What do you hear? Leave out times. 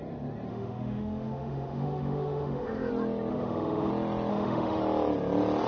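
Motorcycle engine of a mini modified pulling tractor running at high revs through a pull.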